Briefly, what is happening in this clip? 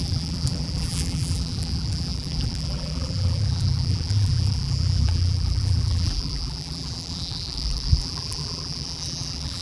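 Insects droning steadily at one high pitch.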